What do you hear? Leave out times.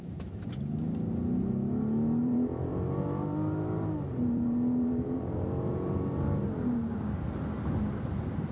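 Rolls-Royce Wraith's twin-turbo V12 heard from inside the cabin under way.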